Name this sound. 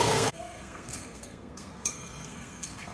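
water tap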